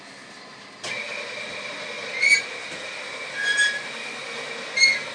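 Machinery switches on abruptly about half a second in and runs with a steady metallic grinding. Three short, high squeals rise above it. It stops abruptly near the end.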